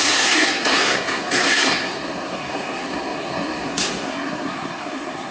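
Carbide hollowing tool (a 90-degree carbide detailer) cutting the inside of a spinning wood bowl on a lathe: a loud shaving hiss that breaks off twice and stops about one and a half seconds in as the tool reaches full depth. The lathe then keeps running with a steady hum and a thin high whine, with a single click about three and a half seconds in.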